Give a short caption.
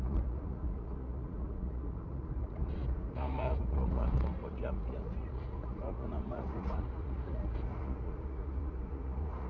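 Steady low engine and road rumble of a car driving slowly, heard from inside the cabin.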